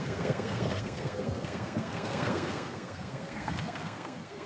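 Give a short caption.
River water bubbling and churning in irregular gurgling surges as an Asian elephant blows air out through her submerged trunk, pushing away suspended sediment and dead leaves.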